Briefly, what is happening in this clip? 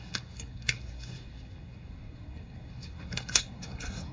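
A few scattered sharp clicks from hands working the keyless chuck of a DeWalt cordless drill.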